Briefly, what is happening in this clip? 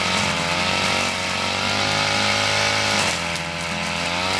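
Engine brush cutter running hard, its pitch rising and falling over and over as the line or blade swings through the grass and weeds.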